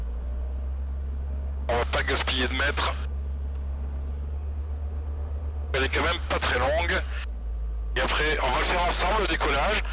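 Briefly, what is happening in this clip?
Voices over the aircraft's headset and radio audio: short transmissions early on.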